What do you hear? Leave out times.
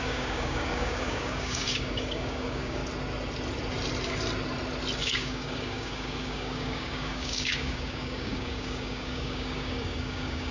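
Kitchen faucet running steadily into a large stainless steel sink.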